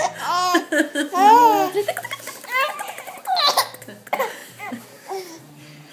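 Baby laughing while being tickled: bursts of giggles and chuckles whose pitch swings up and down, dying away near the end.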